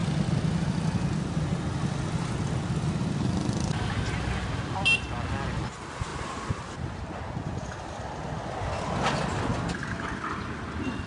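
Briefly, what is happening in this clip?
Street traffic heard while riding a bicycle: a steady low rumble and road noise.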